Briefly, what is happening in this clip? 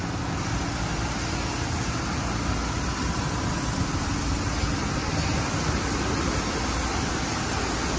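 MacNeil/PECO car wash tunnel equipment running: a steady hiss of water and foam spraying onto a car, with spinning wrap-around cloth brushes and a machine hum underneath.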